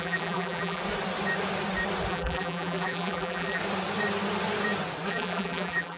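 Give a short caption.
A steady buzzing hum over a constant hiss.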